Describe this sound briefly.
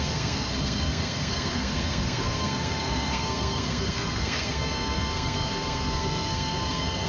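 Steady rush and high whine of a military transport plane's running jet turbines, heard inside its cargo hold, with several constant tones held over the noise.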